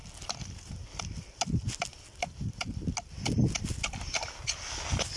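Hatchet blade chopping ice around a frozen-over ice-fishing hole: quick, uneven sharp strikes, about three a second, some landing with a duller thud.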